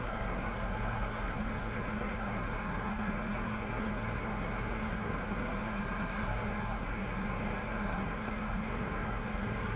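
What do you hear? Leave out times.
Mosquito ultralight helicopter in flight, heard from inside the cockpit.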